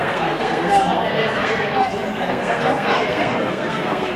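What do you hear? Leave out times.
A roomful of people talking in pairs at once: a steady din of many overlapping conversations, with no single voice standing out.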